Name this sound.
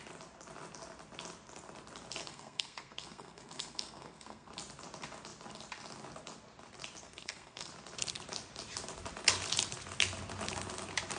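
rain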